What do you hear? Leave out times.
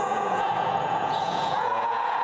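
Futsal match play in a sports hall, with a steady, loud high hum running under it throughout.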